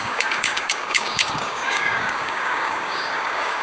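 Flint and steel: a steel striker raked down a piece of flint, about six sharp strikes at roughly four a second in the first second and a half, throwing sparks onto tinder. After that the strikes stop, with a few faint bird calls.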